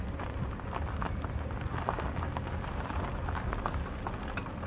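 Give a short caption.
Waterfall pouring into its plunge pool.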